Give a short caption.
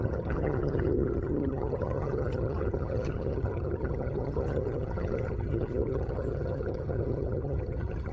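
Muffled underwater water noise heard through a submerged camera.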